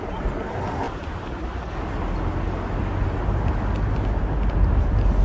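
Street ambience: a steady low rumble that grows louder about five seconds in, then falls back.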